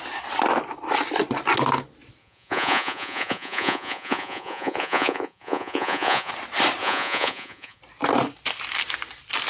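Cardboard packaging being opened and emptied by hand: irregular rustling and scraping of the box flaps, with a few sharper clicks. A plastic bag of test leads crinkles near the end.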